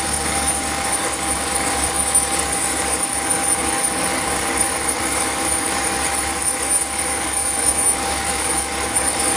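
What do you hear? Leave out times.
C12 steam tank locomotive standing at rest, steam hissing steadily with a steady tone beneath it.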